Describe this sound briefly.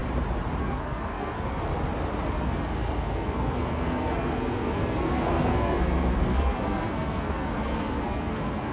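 Steady road traffic noise on a busy city street.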